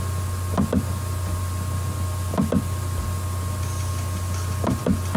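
A computer mouse double-clicked four times, each a pair of short sharp clicks, over a steady low electrical hum.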